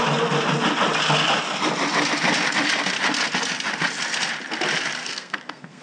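Ice poured from plastic buckets into a galvanized metal tub, a dense clattering rattle of ice chunks landing on metal and on each other, tailing off about four and a half to five and a half seconds in.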